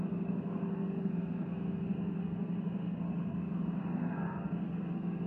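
A steady low hum at an even level throughout, with faint, indistinct sounds over it.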